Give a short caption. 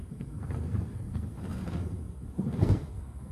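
Skateboard wheels rolling around a wooden skate bowl: a steady rumble on the wood.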